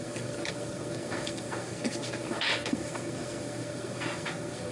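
Kittens scuffling around a bucket, with a few short knocks and scrapes of paws and claws against the container, the loudest about two and a half to three seconds in, over a steady background hum.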